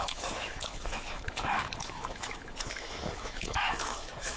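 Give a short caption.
Noodles being slurped and chewed at close range.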